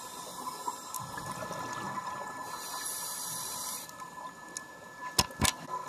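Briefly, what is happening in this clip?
Scuba breathing heard underwater.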